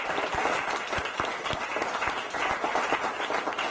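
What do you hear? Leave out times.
Audience applause: many people clapping.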